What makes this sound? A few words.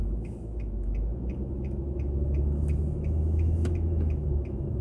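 car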